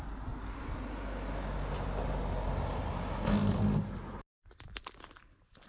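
A car driving past on a narrow road, its engine and tyre noise growing louder as it comes close, then cutting off abruptly about four and a half seconds in. After that come a walker's footsteps on a lane.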